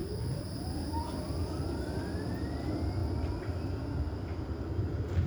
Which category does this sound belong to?
Sound effects > Vehicles